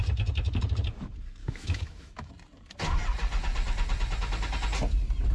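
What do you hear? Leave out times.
A Nissan KA24DE 2.4-litre four-cylinder, swapped into a 300ZX, is started on its newly fabricated dual-exit exhaust.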